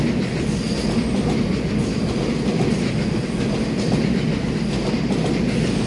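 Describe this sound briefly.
Taiwan Railways EMU3000 electric multiple unit passing at close range: a steady, loud rumble of its wheels running on the rails.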